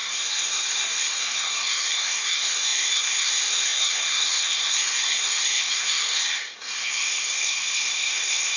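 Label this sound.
toy motor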